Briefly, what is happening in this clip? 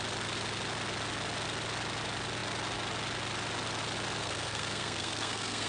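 Pratt & Whitney R-985 nine-cylinder radial aircraft engine idling smoothly on a ground run, the propeller turning.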